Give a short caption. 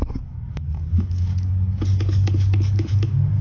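A loud steady low rumble runs through most of the clip.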